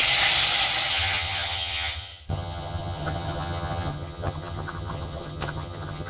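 Pieces of pork loin sizzling loudly as they fry in oil in a pot, fading out. After a cut about two and a half seconds in, pork kimchi stew bubbles at a boil, quieter, with many small pops.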